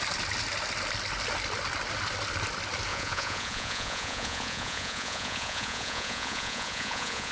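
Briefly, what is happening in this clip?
Mountain bike riding over a dirt forest trail, tyre rumble with scattered clicks and rattles.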